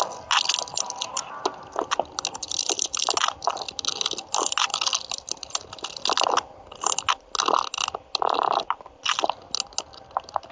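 Irregular small clicks, crackles and rustles of hands handling the wiring, cable connectors and plastic parts inside an opened Wanbo X5 projector, as connectors are worked loose from the circuit board.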